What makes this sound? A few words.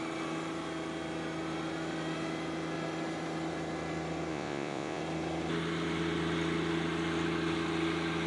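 tractor engine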